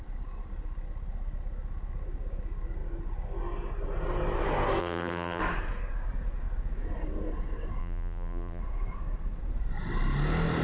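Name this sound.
motorcycle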